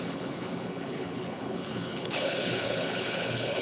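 Water running from a kitchen tap into a tall glass vase of rice and oils, filling it to soak the rice. About two seconds in the flow gets stronger and the hiss turns sharper and louder.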